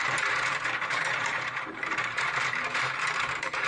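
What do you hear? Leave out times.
Plastic tabletop foosball game in play: its rods sliding and twisting in the frame and its plastic players knocking, a continuous rapid plastic clicking and rattling.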